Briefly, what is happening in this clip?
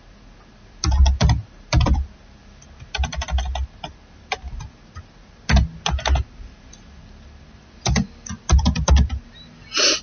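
Typing on a computer keyboard: irregular runs of key presses broken by short pauses.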